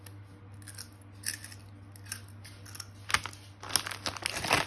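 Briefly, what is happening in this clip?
A toddler crunching and chewing hand-cooked potato crisps in small bites.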